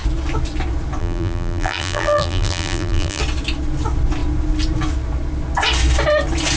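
A man's voice played back at four times speed, heard as two short high-pitched bursts about four seconds apart, over a steady low hum.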